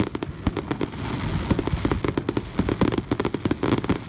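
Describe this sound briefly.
Fireworks finale: a dense, unbroken barrage of aerial shell bursts going off in quick succession, the booms overlapping one another with no let-up.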